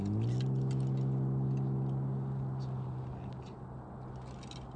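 An engine running with a steady hum that steps up in pitch and loudness about half a second in, then slowly fades. A few light clicks sound over it.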